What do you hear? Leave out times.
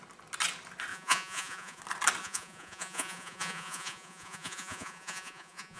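Crumpled paper pages of a handmade sketchbook rustling and crackling as they are handled and turned, in irregular bursts.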